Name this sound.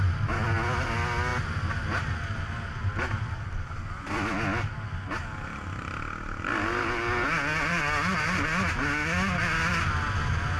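dirt bike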